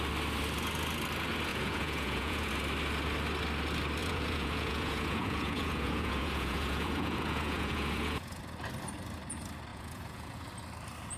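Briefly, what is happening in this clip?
Diesel engines of an excavator and tractors running. First comes a loud, steady engine close by with a deep hum.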